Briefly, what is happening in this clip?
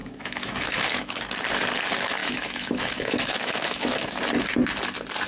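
Thin plastic piping bag crinkling and crackling as hands pack it with mashed-potato dough and work it inside a glass tumbler.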